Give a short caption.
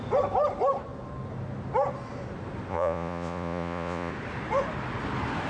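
A dog yipping.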